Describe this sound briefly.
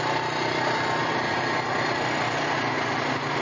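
ATV (four-wheeler) engine running steadily at a slow crawl, a constant hum with no revving.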